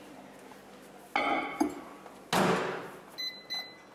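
A glass Pyrex measuring jug clinks down inside a Sharp microwave oven, the microwave door shuts with a thud, and then the keypad gives a few short beeps as the heating time is keyed in.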